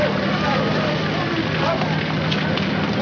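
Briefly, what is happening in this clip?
Many overlapping voices, none of them clear, over a steady noisy background with a low hum and light crackle.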